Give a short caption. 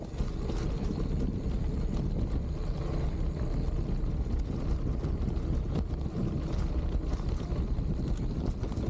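Wind rushing over the camera microphone and bicycle tyres rumbling on a gravel dirt road during a fast mountain-bike descent. It is a loud, steady rush, heaviest in the low range.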